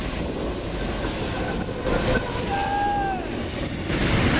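Freight train led by diesel-electric locomotives passing close at speed: a steady heavy rumble of engines and wheels on the rails, with a brief falling squeal about three seconds in.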